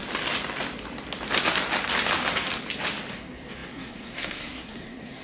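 Packaging and cloth rustling and crinkling as a garment is unwrapped by hand. The busiest stretch comes about two seconds in, with a short burst near the end.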